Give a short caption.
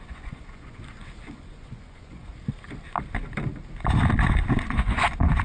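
Handling noise from a GoPro camera being turned over and knocked about in a boat.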